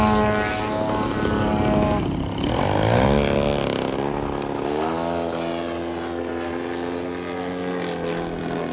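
Radio-controlled aerobatic model airplane's engine and propeller in flight, the pitch changing with the throttle: steady at first, a rising sweep around two and a half seconds in, a steady stretch, then rising again near the end.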